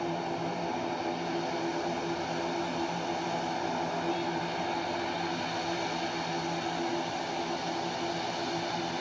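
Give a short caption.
Twin-engine turboprop airliner's propellers and engines running in a steady drone with a fixed hum as it rolls slowly on the runway before take-off.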